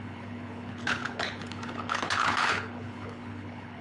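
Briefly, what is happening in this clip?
Small objects being handled on a table: scattered light clicks and taps with short bursts of rustling and crinkling.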